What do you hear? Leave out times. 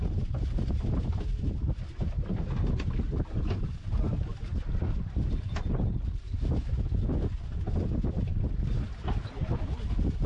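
Strong wind buffeting the microphone on an open fishing boat at sea: a loud, gusting low rumble that swells and dips without letting up.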